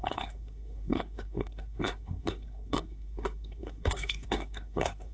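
Close-up crunching and chewing of dry Turkestan edible clay: a series of sharp crunches every half second to a second, the loudest about four seconds in.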